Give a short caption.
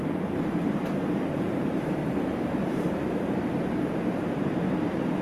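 Steady, even whir of a walk-in cold room's refrigeration unit and its fans, running without a break.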